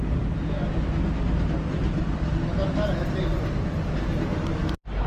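Town street ambience: a steady low rumble, with faint voices of passers-by talking. A brief dropout to silence about four and a half seconds in.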